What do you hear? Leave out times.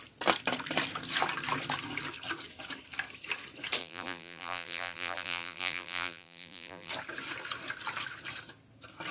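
A whisk stirring a bowl of liquid dough ingredients (warm water, oil, eggs, sugar and yeast), giving quick, irregular sloshing and splashing strokes as the yeast is dissolved.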